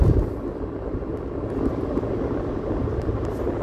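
Steady road and engine rumble heard inside the cabin of a moving SUV, with one brief low thump just after the start.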